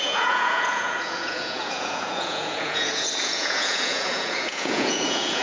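Table tennis balls clicking off tables and bats at several tables at once, echoing through a large sports hall, with voices in the background.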